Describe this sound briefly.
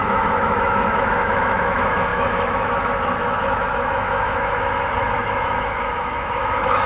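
A 00 gauge model diesel multiple unit running on the layout: a steady drone with several held tones.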